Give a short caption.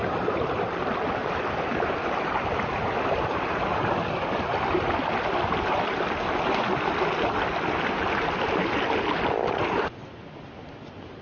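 Shallow rocky stream flowing, a steady rush of water.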